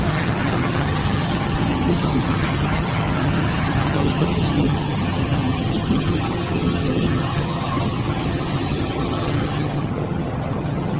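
Jet aircraft running on the airport apron: a loud, steady rush with a thin high whine. About nine and a half seconds in, the whine and the upper hiss cut off and give way to a duller, lower hum, as heard inside the aircraft cabin.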